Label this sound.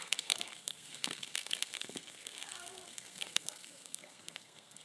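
footsteps in snow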